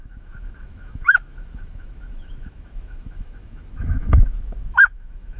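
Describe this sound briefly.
A dog whining on a steady high note and breaking into four short, sharp yelps on the same pitch, with a dull thump just before the last yelp.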